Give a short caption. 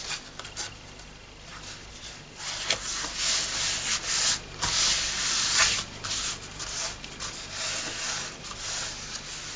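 Hands rubbing and pressing a glued cardstock panel down onto a card base.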